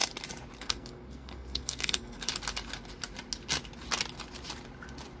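Paper wrapper of a 1992-93 O-Pee-Chee hockey card pack being torn open and handled: irregular crinkling and crackling, thinning out near the end as the cards come out.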